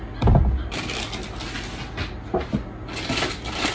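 A low thump about half a second in, then a few small knocks and, from about three seconds in, rustling as hands rummage through a plastic bin of rubber dog toys and treat packets.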